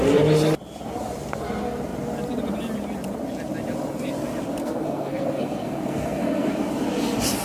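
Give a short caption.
Rally car engine revving hard, its pitch rising again and again through the gears.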